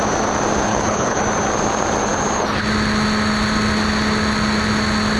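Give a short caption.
Skyhunter FPV plane's electric motor and propeller running in flight, heard from the onboard camera over a steady rush of air noise.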